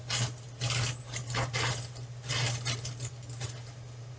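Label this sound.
plastic bag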